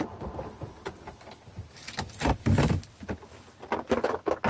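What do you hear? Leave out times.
Clear plastic storage cases of blender brushes and inks handled and set down on a desk: a series of short knocks and clatters.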